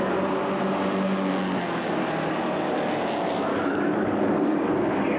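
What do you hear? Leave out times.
A pack of dirt-track racing pickup trucks running hard around the oval, several engines heard together at high revs, loud and steady.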